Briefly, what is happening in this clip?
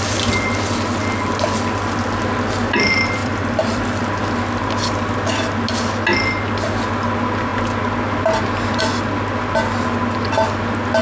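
Pork and onion stir-fry sizzling in a frying pan.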